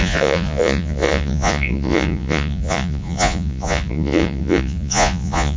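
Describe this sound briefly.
Close-up chewing of the One Chip Challenge tortilla chip.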